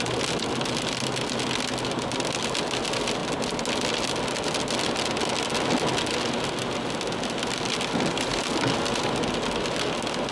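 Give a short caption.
Rain striking a moving car's windscreen and body, heard inside the cabin as a dense, steady spatter of small ticks over the hiss of tyres on a wet road.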